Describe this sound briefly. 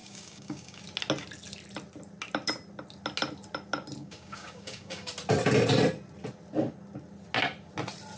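Kitchen utensil sounds: a spatula clicking and scraping against a small square nonstick omelette pan while a rolled egg omelette is turned.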